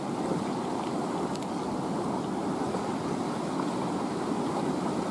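River water rushing over rocks and through rapids, a steady, unbroken wash of flowing water.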